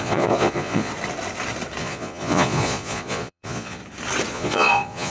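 Handling noise from a carved terracotta clay pot and its lid: rustling and small knocks as they are picked up and moved, with one sharper clay clink about four and a half seconds in.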